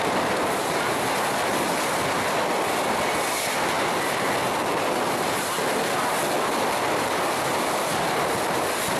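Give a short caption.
The dense, unbroken hiss and crackle of many festival fireworks rockets being fired together at street level, with a few short falling whistles.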